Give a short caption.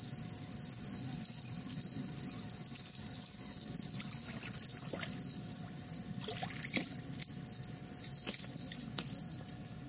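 Crickets trilling continuously in a high, steady chorus at night.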